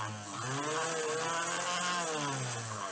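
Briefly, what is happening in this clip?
Homemade disc sander, driven by the motor from an old electric meat grinder, running while a block of wood is pressed against the disc. Its hum drops in pitch each time the wood bears on the disc and rises again as the pressure eases, several times over.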